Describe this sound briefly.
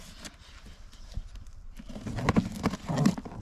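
Knife slitting the packing tape on a cardboard box, with irregular scrapes, clicks and rustling of the cardboard as the box is handled and its flaps are worked open.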